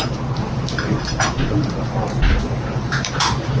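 Several scattered light clinks and knocks of dishes and utensils being set down and handled on a table, over a steady low room hum.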